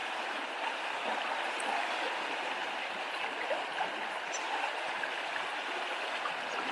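Shallow river running over a stony bed: a steady rushing ripple of water.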